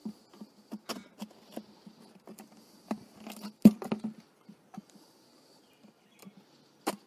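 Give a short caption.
Knife cutting old drawn beeswax comb out of a wooden frame, with pieces of comb breaking away by hand: irregular crackles and scrapes.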